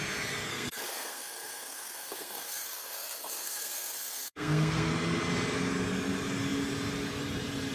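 Corded heat gun blowing steadily on a 4-inch PVC pipe to soften it for bending, a fan-and-air noise with a low motor hum. The sound jumps abruptly about a second in and again about four and a half seconds in.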